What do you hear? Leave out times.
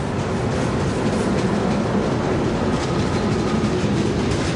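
A diesel-hauled passenger train pulls in alongside the platform: the locomotive passes close and its coaches roll by, wheels clacking over the rail joints.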